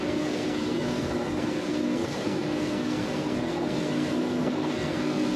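Twin Mercury Verado 250 hp V8 outboards running steadily at speed, a constant engine drone over the rush of the boat's wake.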